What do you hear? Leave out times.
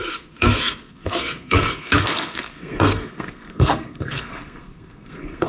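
Kitchen food-prep handling: a chef's knife knocking and scraping on a wooden cutting board and hands gathering shredded cheese, in a run of irregular clicks and knocks.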